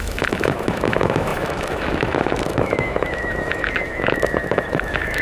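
Fireworks going off: a scatter of sharp bangs and crackles, joined about halfway through by a long, slightly falling high whistle.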